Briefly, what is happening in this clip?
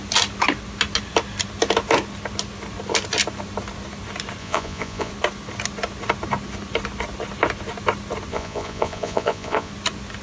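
Irregular clicks and light taps of hands working on an opened hoverboard, handling its plastic casing, wiring and parts as it is put back together.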